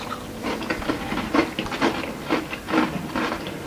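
Two people biting and chewing crunchy Fox's triple chocolate cookies: irregular crisp crunches.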